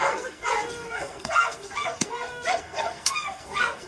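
Dogs barking and yelping in quick succession, short calls that rise and fall in pitch, with sharp snaps between them. This is the excited barking of a dog roused during protection bite work.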